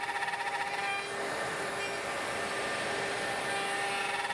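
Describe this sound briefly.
Bosch GOF 1250 CE plunge router running under load while cutting box-joint fingers in a dovetail jig.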